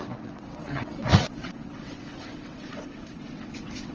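A single short knock about one and a half seconds in as a takoyaki ball is set down on a ceramic serving plate, over a steady low hum.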